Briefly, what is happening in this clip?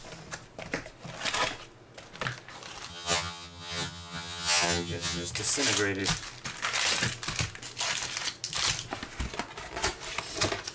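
Plastic shrink wrap being torn and crumpled off a baseball card box, and foil card packs crinkling as they are handled.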